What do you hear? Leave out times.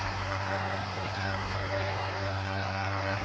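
Ultralight aircraft's engine and propeller running steadily in cruise flight, heard from the open cockpit with wind rushing past.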